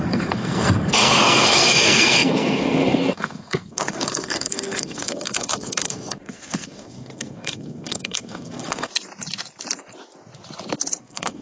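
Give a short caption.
Handling sounds from fitting and filling car organizers: plastic and fabric scraping and rubbing, with many short clicks and knocks.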